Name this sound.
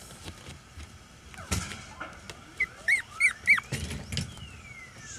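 puppy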